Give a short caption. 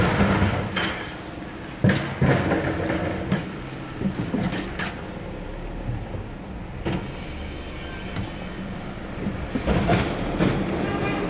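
Rear-loading recycling truck running at the curb while recycling carts are tipped into its hopper.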